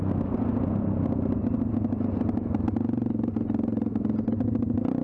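2019 M2R RF140 pit bike's single-cylinder four-stroke engine running at a fairly steady speed while riding, with a constant fast rattle over it.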